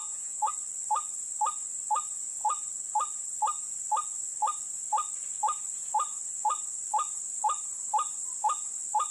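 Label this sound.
waterhen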